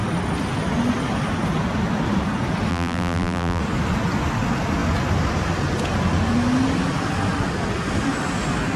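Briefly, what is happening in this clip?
Steady city street traffic noise: cars and vans driving past, a continuous low rumble.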